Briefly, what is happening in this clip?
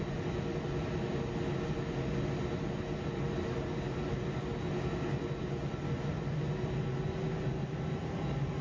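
Airbus A320's jet engines heard from inside the cabin, running at a steady idle while the airliner holds on the runway.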